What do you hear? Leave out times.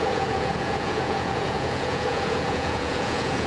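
Cabin noise of a LiAZ-4292 city bus under way: a steady engine drone and road rumble.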